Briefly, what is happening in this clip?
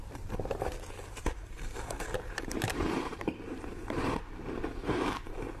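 Chewing and crunching of refrozen block ice coated in matcha powder: a dense, steady run of crisp cracks and crackles as the ice breaks between the teeth.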